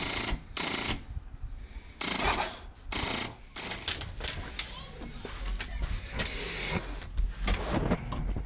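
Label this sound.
motorcycle starter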